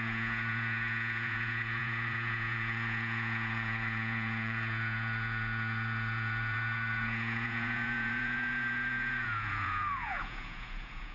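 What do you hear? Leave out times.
Electric motor and spinning propeller of a Kyosho Stratus 2000 RC glider running under power with a steady high whine, heard from the nose-mounted camera.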